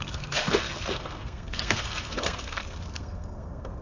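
Water splashing in two bursts, about half a second in and again near two seconds, as a hooked snakehead thrashes at the surface beside the boat.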